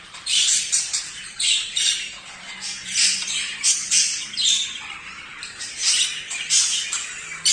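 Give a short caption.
Budgerigars chattering: a dense, unbroken run of rapid, harsh, high chirps and squawks.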